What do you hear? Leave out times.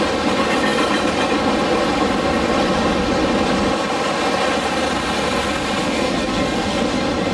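CSX intermodal freight train rolling steadily past at trackside, its cars carrying truck trailers and containers.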